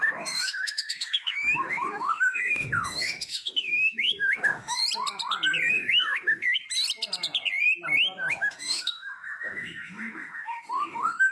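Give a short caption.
Songbird singing: a fast, unbroken stream of varied whistles, chirps and warbled trills sliding up and down in pitch.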